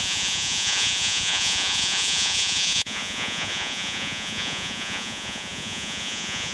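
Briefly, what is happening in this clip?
A loud, steady hissing noise.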